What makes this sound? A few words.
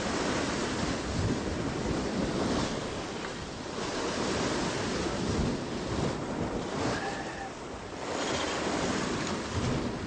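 ocean waves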